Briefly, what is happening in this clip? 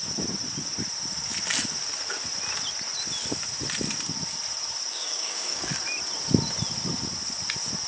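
Steady high-pitched insect buzzing, with scattered rustles and a few soft knocks from African elephants feeding on dry grass.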